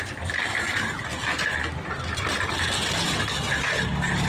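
Child's small bicycle with training wheels being ridden fast over rough concrete and stones, rattling and clicking irregularly, with one sharper knock about four seconds in.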